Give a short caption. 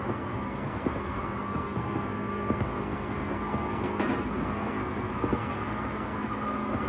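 Tobu 9000 series electric train running, a steady rumble with a steady motor whine.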